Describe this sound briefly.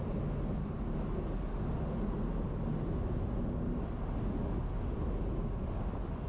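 Car cruising at road speed, heard from inside the cabin: a steady mix of engine, tyre and wind noise.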